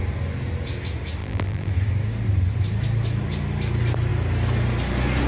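Maspion orbit ceiling fan running with a steady low motor hum. Small clusters of short high chirps come and go over it, and there is a single sharp click about four seconds in.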